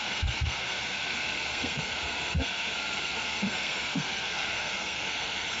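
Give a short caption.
Steady microphone hiss with scattered soft, low thumps at irregular intervals, from handling the mouse and keyboard at the desk.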